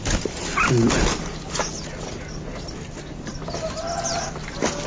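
A few short, faint animal calls: one about a second in and a softer one around four seconds. A sharp click comes near the end.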